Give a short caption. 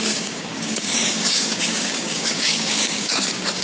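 A machete blade chopping and stabbing into soil and bamboo roots.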